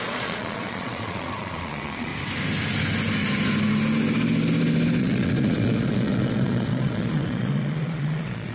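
Road traffic at an intersection: cars passing close by. A vehicle's engine hum grows louder from a couple of seconds in, holds, then fades away near the end.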